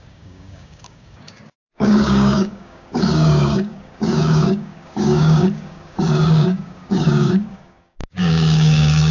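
Seal calling: six loud, deep, moaning calls about a second apart, then two longer held calls.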